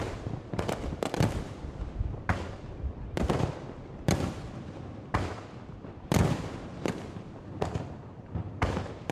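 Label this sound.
fireworks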